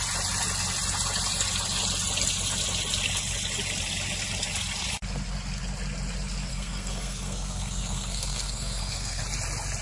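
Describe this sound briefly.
Spring water trickling and splashing steadily down an icicle-hung rock ledge.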